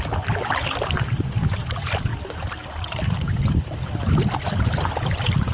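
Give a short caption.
Kayak paddle strokes splashing and dripping water, over a low rumble of wind on the microphone.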